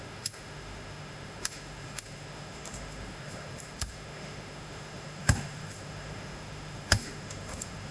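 Scattered small metallic clicks of a lock pick working the pins of a brass euro-profile cylinder under tension, over faint room hiss; the two sharpest clicks come about five and seven seconds in.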